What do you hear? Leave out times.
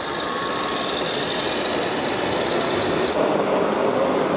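Radio-controlled scale model trucks driving, giving a steady engine-like running noise over the background noise of a busy hall.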